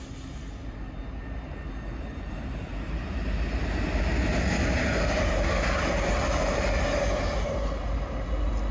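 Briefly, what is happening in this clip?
A Northern class 331 electric multiple unit running past with a steady motor whine.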